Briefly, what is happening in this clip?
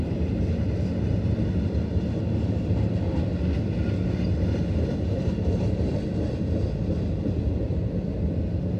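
Freight train cars, covered hoppers and tank cars, rolling past on the rails with a steady low rumble that does not let up.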